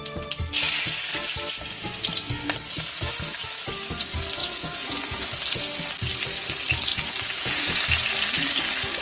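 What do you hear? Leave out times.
Sliced spiny gourd (kantola) with tomato, chilli, onion and potato sizzling in hot oil in a kadai, stirred with a wooden spatula.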